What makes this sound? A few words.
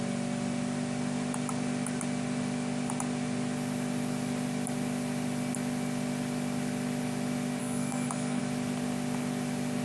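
computer mouse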